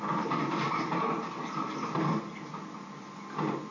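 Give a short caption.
Clatter of stainless steel cooking pots being handled: a run of clinks and knocks.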